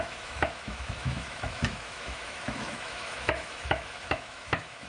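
Kitchen knife chopping tomatoes on a wooden cutting board: about eight sharp knocks of the blade on the board, unevenly spaced and quicker in the second half, over a steady hiss of food frying in the pot.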